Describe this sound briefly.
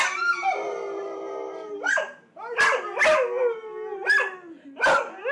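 A dog barking and howling in quick alternation.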